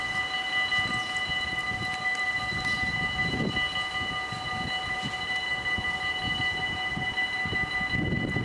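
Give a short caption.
Dutch level-crossing warning bells ringing as one steady, multi-tone ring while the half-barriers lower.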